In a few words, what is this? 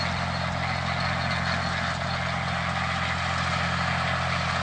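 tractor engine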